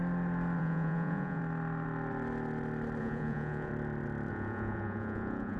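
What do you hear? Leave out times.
Motorcycle engine running under way, its pitch slowly sinking.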